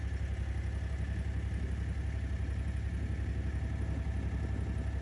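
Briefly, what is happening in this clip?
Diesel engine of a wooden abra water taxi running steadily as the boat moves, a low, even throb.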